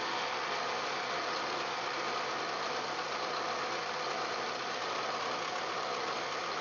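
Bridgeport vertical milling machine running with its spindle turning an edge finder: a steady, even machine hum at a constant level.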